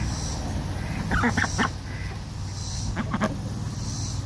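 Young white domestic ducks quacking in short calls, in two clusters: a few about one and a half seconds in, then a couple more a little past three seconds.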